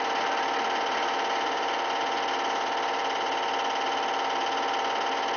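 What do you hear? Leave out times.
A steady mechanical whirr from a small motor, with a constant hum of several fixed tones that stays the same throughout.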